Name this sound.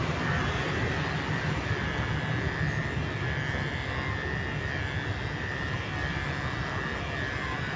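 hair clippers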